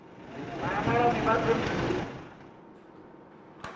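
Outdoor field sound: a hiss of background noise with faint, indistinct voices for about two seconds, then dropping to a low background, with a single short click near the end.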